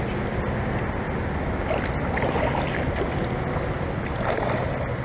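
Steady low rush of water and light wind around a kayak on a pond, with a few faint short knocks as a fishing rod is handled and reeled.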